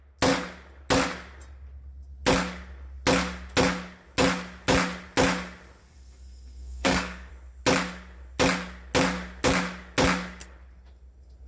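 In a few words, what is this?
pistol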